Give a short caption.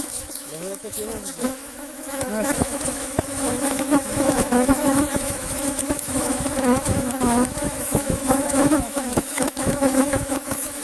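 Honeybees buzzing in large numbers around an opened hive, a dense steady drone that swells and eases, from a colony the beekeeper calls the most aggressive in the apiary. Scattered short clicks and knocks run through it.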